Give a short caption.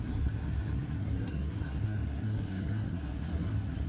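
Steady low cabin rumble of a Boeing airliner taxiing, its jet engines at low power, with a faint steady whine above the rumble.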